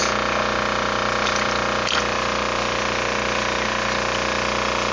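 Hands scooping and splashing in a shallow tub of water to catch a koi fry, with two brief small splashes about two seconds apart, over a steady mechanical hum.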